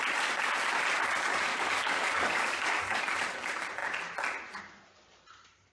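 Audience applauding, the clapping thinning out and dying away about four and a half to five and a half seconds in.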